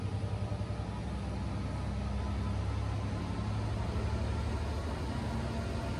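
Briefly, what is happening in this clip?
DRS Class 66 diesel locomotive with an EMD two-stroke engine running as it approaches and passes close at the head of an intermodal container freight train.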